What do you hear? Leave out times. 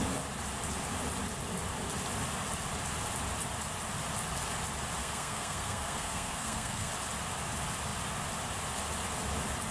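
Heavy rain falling steadily in a thunderstorm.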